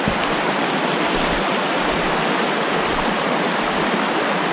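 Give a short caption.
Steady rushing of a small rocky brook, water running over stones.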